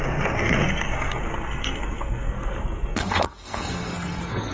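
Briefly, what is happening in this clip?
Car tyre rolling through the water of burst water balloons on asphalt, with splashing and a few sharp clicks.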